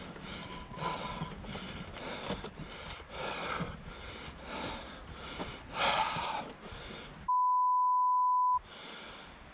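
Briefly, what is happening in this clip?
Mountain bike rolling along a wooden-slatted boardwalk, tyres drumming over the slats with a running rattle.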